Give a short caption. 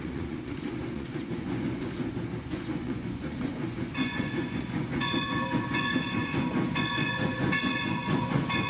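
Baldwin 2-8-0 steam locomotive No. 40 approaching and passing, its exhaust and running gear rumbling and growing louder.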